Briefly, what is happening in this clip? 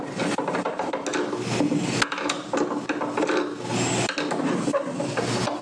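Hand screwdriver backing a screw out of a deep channel in an LCD TV's plastic rear housing: continuous scraping and rasping of the tool against screw and plastic, dense with small clicks.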